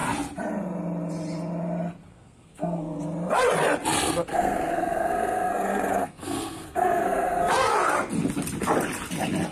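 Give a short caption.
Pit bull vocalising: long held growling notes broken by a few short, sharp barks.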